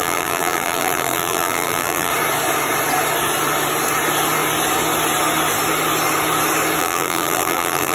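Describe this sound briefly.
Handheld heat gun running steadily.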